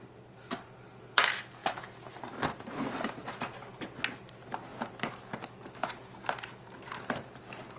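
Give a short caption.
Plastic casing of a Toshiba Satellite laptop being handled: scattered light clicks, taps and knocks as it is turned over and its lid opened, with bursts of rustling.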